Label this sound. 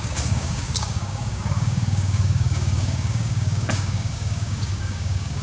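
vehicle engine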